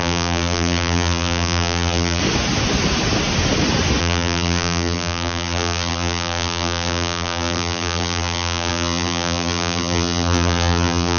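Waterfall and the fast river below it rushing steadily: a dense, even hiss of water with a low rumble underneath that swells a little near the end.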